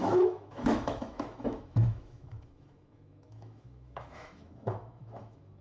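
Cardboard outer box scraping and rustling as it is slid off a metal card-box case, with a thump a little over one and a half seconds in, then a few lighter knocks as the metal case is handled.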